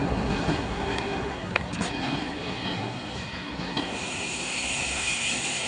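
Tobu commuter train pulling away round a curve, its running noise fading, with a few sharp wheel clicks over rail joints and points. From about three and a half seconds in, a high, steady wheel squeal as it takes the curve.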